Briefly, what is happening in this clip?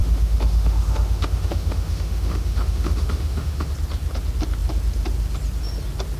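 White Australorp hens pecking feed from a plastic tub and the dirt, many quick irregular beak taps and clicks.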